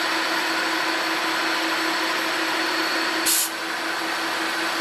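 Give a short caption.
Vertical milling machine running with a small end mill cutting a groove in a wooden handle block, a steady motor hum under the cutting noise, broken by several short, louder hissing bursts.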